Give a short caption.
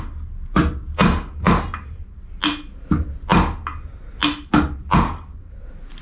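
About a dozen sharp hammer blows at uneven intervals on a steel tube used as a drift, driving a tight-fitting pulley down a Bridgeport milling machine's motor shaft past the circlip groove.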